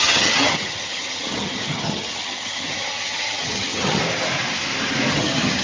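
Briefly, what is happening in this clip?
Model Cardiff Corporation Transport double-deck tram running on the layout's track: a rushing whir of its small electric motor and wheels that swells and fades several times as it passes close by, with a few abrupt jumps in level.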